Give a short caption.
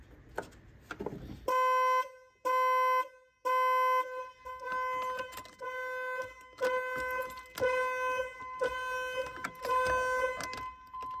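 Land Rover Discovery's security alarm going off when the new battery is connected. A few metallic clicks of a wrench on the battery terminal come first.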